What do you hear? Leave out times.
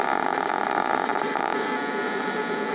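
AC TIG welding arc on aluminum from an Everlast PowerPro 205Si: a steady buzzing hum with crackle.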